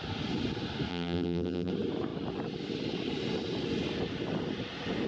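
Airbus A340-600's four Rolls-Royce Trent 500 turbofan engines running at taxi power as the airliner turns at the runway end: a steady jet rumble with a hiss over it.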